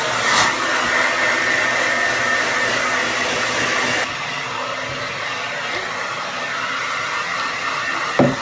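Handheld hair dryer blowing steadily, with a faint whine in its rush of air; it becomes a little quieter and duller about three and a half seconds in. A sharp knock sounds near the end, and the dryer sound cuts off suddenly just before the end.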